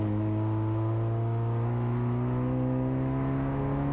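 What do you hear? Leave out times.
Race car engine heard from inside its stripped, roll-caged cabin.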